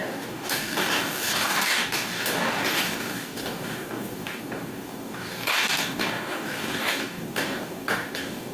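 Irregular light clicks, knocks and rattles from metal HKAFO leg braces and aluminium forearm crutches as the wearer shifts her weight while standing, the sharpest knock about five and a half seconds in.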